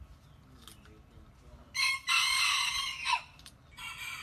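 A rooster crowing: a short note, then a long held call that drops at its end, followed by a shorter call near the end.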